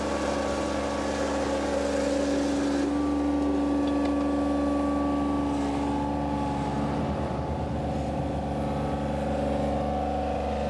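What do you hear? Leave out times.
The Yanmar 3TNE82A three-cylinder diesel engine of a John Deere 3215B fairway mower running steadily.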